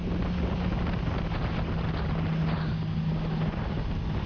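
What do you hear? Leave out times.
Jet boat running on the water, a steady engine drone under heavy wind buffeting the microphone.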